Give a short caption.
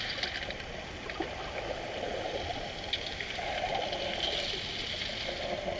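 Underwater sound picked up through a GoPro camera's waterproof housing.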